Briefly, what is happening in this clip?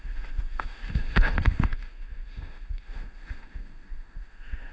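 Creek water sloshing and splashing in irregular knocks.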